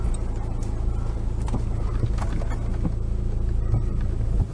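Car engine and road noise heard inside the cabin: a steady low hum with a few faint knocks, dipping slightly about four and a half seconds in.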